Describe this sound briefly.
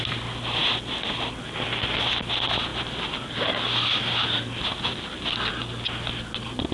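Soft rustling and scattered sharp clicks as a tabby cat's fur and face brush against the microphone at close range, over a steady low hum.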